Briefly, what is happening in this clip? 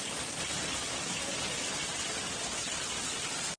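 Heavy downpour mixed with hail: a dense, steady hiss of rain with small hailstones ticking on hard surfaces.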